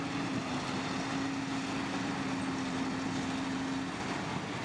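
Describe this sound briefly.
CAT 992G wheel loader's V8 diesel engine running under load, its pitch wavering as it lifts and tips the bucket.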